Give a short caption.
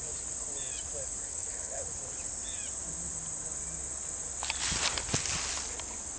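Insects in summer grass making a steady, unbroken high-pitched drone.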